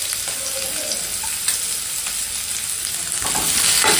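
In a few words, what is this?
frying pan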